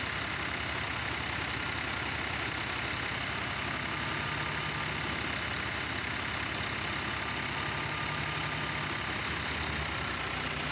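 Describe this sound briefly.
New Holland 480 tractor's diesel engine running steadily under load as it drives a wheat thresher through its PTO shaft. Over it comes the thresher's continuous rushing whir as wheat sheaves are fed in.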